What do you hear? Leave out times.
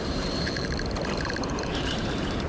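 Wind buffeting the microphone beside a flowing river.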